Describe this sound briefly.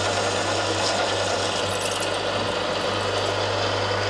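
Milling machine spindle running steadily while a 6 mm pilot drill bores into a metal block held in a machine vise, a constant motor hum under the cutting noise.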